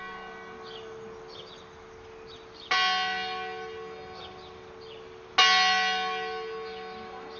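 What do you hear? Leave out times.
Church bells of San Zeno in Pelugo swinging in a distesa peal.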